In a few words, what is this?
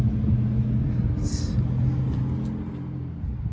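car engine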